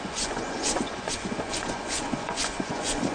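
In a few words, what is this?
footsteps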